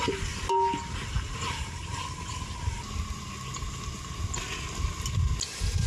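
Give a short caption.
Food frying and sizzling in a pan or pot.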